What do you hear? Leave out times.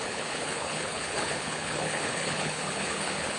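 Hammering rain on a corrugated tin roof: a dense, steady hiss of drops striking the metal, with a faint low hum beneath it.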